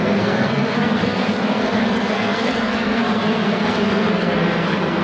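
A full field of Formula 3 racing cars accelerating away from a standing start, many engines at high revs together in one dense, steady drone.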